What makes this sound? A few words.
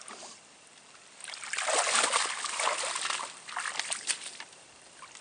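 water splashing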